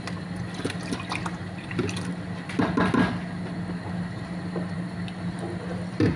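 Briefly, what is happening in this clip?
Liquid poured from a plastic jug into a large cooking pot, with sharp knocks from the jug and its cap being handled.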